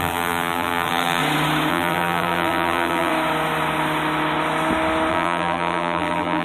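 Bucket truck's engine and boom hydraulics running steadily as the aerial bucket is lowered: a continuous hum with several held tones.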